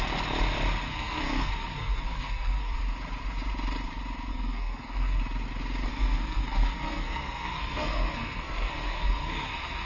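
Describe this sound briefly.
Dirt bike engine running while riding a rough dirt trail, heard from a camera mounted on the bike, with low rumble on the microphone.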